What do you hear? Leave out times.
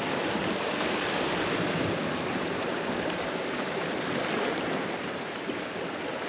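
Sea waves washing and breaking against rocks, a steady rush of surf, with strong wind buffeting the microphone.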